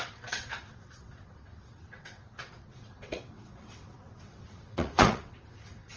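Sharp plastic clicks and taps from a hobby-grade RC radio transmitter being handled around its AA battery holder. A heavier double knock comes about five seconds in.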